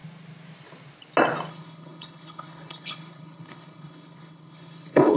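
Whisky poured from a bottle into a tulip nosing glass: a sudden splash of liquid about a second in that fades away, a few faint drips, then another sharp knock or splash near the end.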